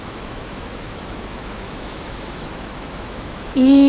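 Steady, even hiss of background noise in a pause between phrases of a chanted Quran recitation. Near the end a voice comes back in on a long held note.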